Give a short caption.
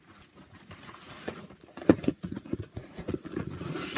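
Handling noise of cardboard Funko Pop boxes being picked up and moved about.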